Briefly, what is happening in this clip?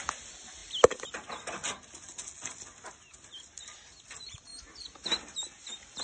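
Newly hatched ducklings peeping in runs of short, high cheeps, several times over. Rustling and knocks come from the ducklings being handled.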